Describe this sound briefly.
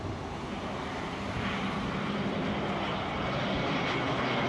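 A twin-turboprop airliner on final approach passes low overhead, its propellers and engines humming.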